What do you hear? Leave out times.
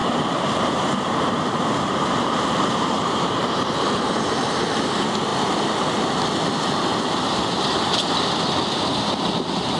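Steady rushing and grinding of drift ice and water along the hull of a loaded inland tanker barge breaking its way through ice floes.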